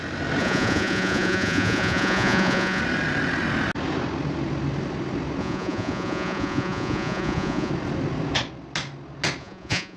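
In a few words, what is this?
hammer on anvil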